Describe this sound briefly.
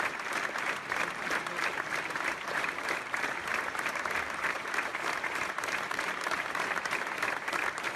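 Large audience applauding in a concert hall: dense, steady clapping.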